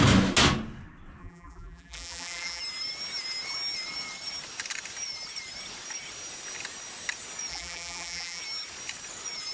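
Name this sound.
cordless drill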